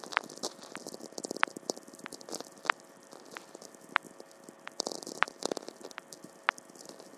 Baltakarčiai, Lithuania, VLF listening
some "whistlers" heard. and rhytmic clicks of "electric shepherd" in the meadow